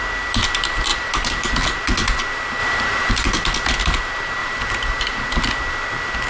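Typing on a computer keyboard: runs of quick keystrokes broken by short pauses, with a longer pause about two seconds in.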